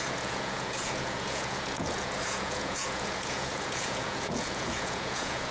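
Spoon stirring a thick, wet zucchini bread batter in a large mixing bowl: soft squishing and scraping, with three knocks of the spoon against the bowl.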